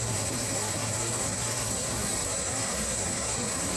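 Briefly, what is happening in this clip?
Brass kerosene pressure stove (Primus-type wabour) burning steadily: an even hiss of the pressurised burner with a low rumble underneath.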